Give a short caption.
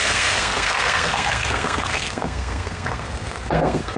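Sliced green banana and fish sizzling in a hot wok while a metal spatula scrapes and stirs them.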